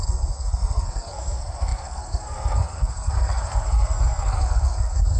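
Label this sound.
horse hooves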